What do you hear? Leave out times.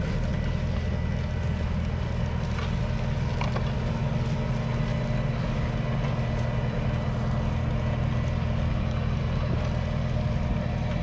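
Kubota M7-153 tractor's 6.1-litre four-cylinder diesel engine running at a steady speed.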